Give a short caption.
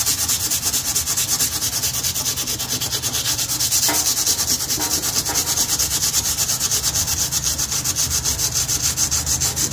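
Sandpaper rubbed by hand along a steel KA-BAR knife blade in quick back-and-forth strokes, a steady scratchy hiss.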